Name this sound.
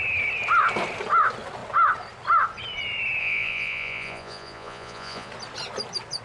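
animal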